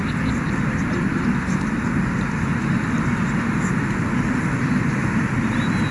Av. de lEsplanade, Montréal, QC, Canada - Busy park on an evening
Park Jeanne Meance, Zoom MH-6 and Nw-410 Stereo XY
Québec, Canada, 24 August 2021